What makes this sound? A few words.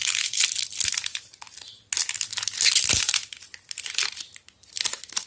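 candy wrapper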